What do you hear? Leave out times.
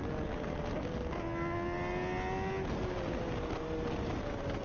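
Kawasaki ZX-10R's inline-four engine pulling hard at highway speed.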